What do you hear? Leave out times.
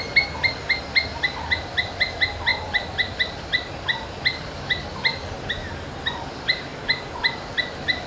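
Palm squirrel chirping.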